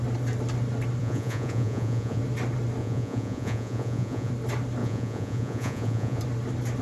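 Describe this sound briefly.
Old top-loading washing machine agitating an empty tub of soapy water on a rinse cycle: a steady low motor hum under continuous sloshing and splashing, with occasional light clicks.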